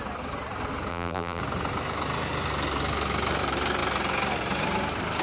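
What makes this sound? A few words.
tractor engine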